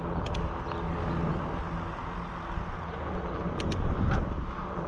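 Wind and road noise on a bicycle-mounted action camera while riding, a steady rumble with a low hum under it and a couple of light clicks.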